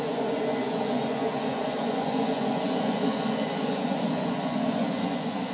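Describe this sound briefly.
Rotronics Flow Scan flow bench's variable-speed blower running steadily, a whirring rush of air with several steady tones as it draws air through a motorcycle air filter toward a set pressure of 1.5 inches of water. A few faint clicks come from the filter being handled on the bench.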